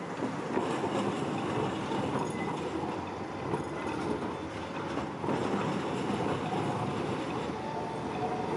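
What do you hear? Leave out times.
Street trams rolling along city tracks among road traffic: a steady rumble of tram wheels on the rails and running gear, mixed with passing cars.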